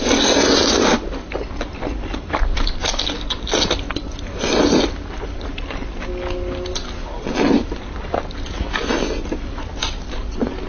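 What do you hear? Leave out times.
Close-miked mouth sounds of someone eating wide flat noodles: wet chewing with crunchy bites and slurps.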